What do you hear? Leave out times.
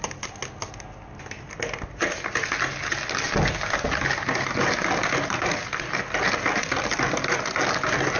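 Wire whisk beating egg and sugar in a bowl.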